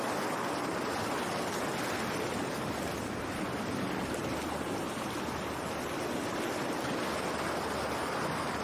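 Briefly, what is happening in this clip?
Ocean surf.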